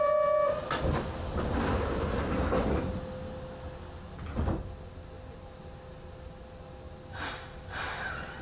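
Passenger doors of a Kobe Municipal Subway 1000 series train closing at a station: a short chime, then the sliding doors shut with a loud knock about a second in. Smaller knocks follow, and near the end there are two short hisses.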